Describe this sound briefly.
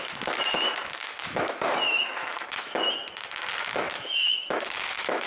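Aerial fireworks display.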